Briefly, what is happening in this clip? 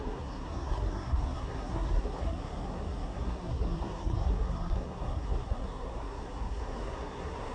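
SYM Citycom scooter riding at speed in traffic, its engine running steadily under rushing wind on the microphone.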